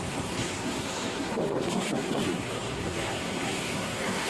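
Wind buffeting the microphone and choppy sea rushing past a moving boat, over the faint steady drone of its engine, with a few louder splashes about a second in.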